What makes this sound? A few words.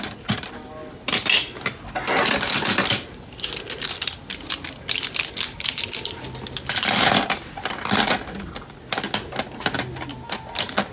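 object handling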